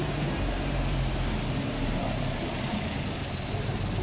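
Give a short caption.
Street traffic: a steady low engine rumble from motor vehicles under a continuous background hiss.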